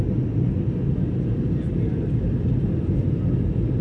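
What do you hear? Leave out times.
Steady cabin noise of a jet airliner on approach to land: an even, low rumble of engines and airflow heard from a window seat.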